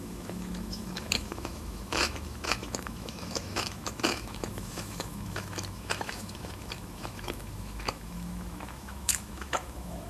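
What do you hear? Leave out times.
Close-miked chewing of a sushi roll: wet mouth clicks and smacks, irregular and scattered.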